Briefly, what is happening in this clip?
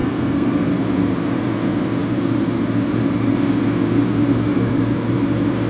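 A steady mechanical hum with a low drone and an even hiss over it, unchanging throughout: the running noise of a machine in the room.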